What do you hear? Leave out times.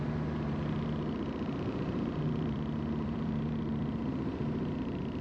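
Ferry engine running with a steady low drone under a constant rushing noise.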